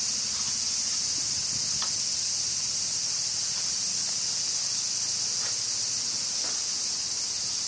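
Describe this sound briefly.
A steady, high-pitched chorus of cicadas.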